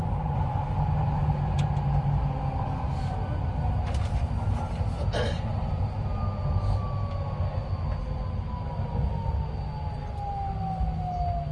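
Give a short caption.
Incheon Line 2 light-metro train running in a tunnel and slowing into a station.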